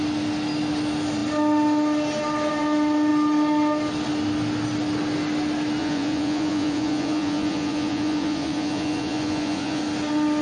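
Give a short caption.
Wood-working CNC router with drill block and saw unit running: a steady hum held at one pitch.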